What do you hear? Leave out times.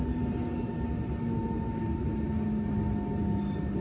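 Inside an SMRT C151 electric train pulling into a station.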